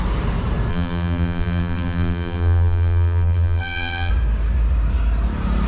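A vehicle horn toots once, a short steady note of about half a second roughly four seconds in, over a steady low rumble of road traffic.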